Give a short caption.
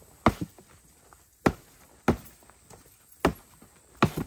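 Boots kicking at a dug-up bamboo clump: about eight heavy thuds at uneven intervals, a couple of them in quick pairs.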